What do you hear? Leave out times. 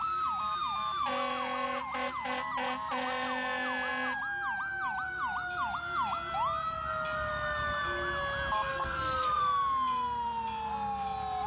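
Several fire engine sirens sounding together, some in a fast yelp and others in a slow wail that rises and falls.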